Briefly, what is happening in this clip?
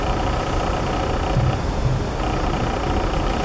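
Room tone.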